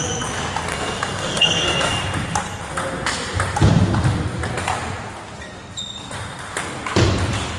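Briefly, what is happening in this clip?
Table tennis balls pinging off bats and tables at an irregular pace.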